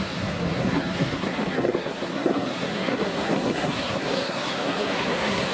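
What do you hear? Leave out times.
ČKD T448p diesel locomotive moving slowly with a freight train, its diesel engine running with a steady drone and a steady higher hum above it.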